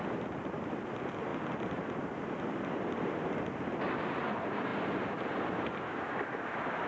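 Steady outdoor background noise, an even rushing rumble with no distinct events, changing slightly in tone about four seconds in.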